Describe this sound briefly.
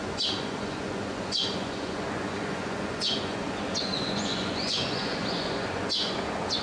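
Eurasian tree sparrow chirping.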